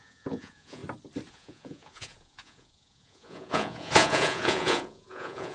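Handling noise from insulated wire leads with metal ring terminals: scattered light clicks, then a second or so of scratchy rustling about three and a half seconds in and a shorter burst of it near the end.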